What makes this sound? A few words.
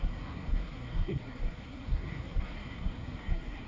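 motorcycle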